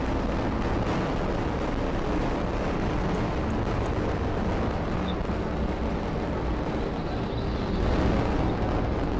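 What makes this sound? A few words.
rocket engine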